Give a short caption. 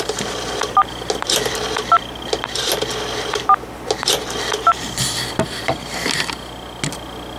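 RadioShack 43-326D rotary dial telephone being dialed, heard through its handset.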